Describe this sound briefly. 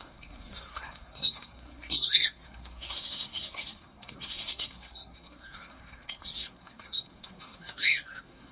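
Caged kakariki parakeets.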